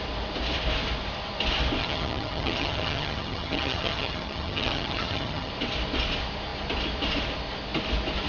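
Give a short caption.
NOHAB 100 series diesel railcar running along the line: a steady engine drone with a regular clickety-clack from the wheels over the rail joints.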